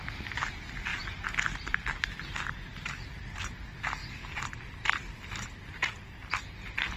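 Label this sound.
footsteps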